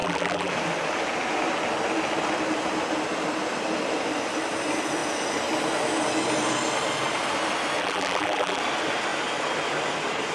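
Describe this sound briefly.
OO gauge model trains running along the track: a steady whirring and rattling of locomotives and coaches on the rails.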